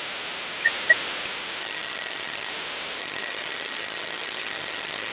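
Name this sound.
hiss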